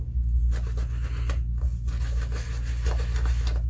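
Shaving brush working lather over a shaved scalp: soft, scratchy swishing strokes over a low steady hum.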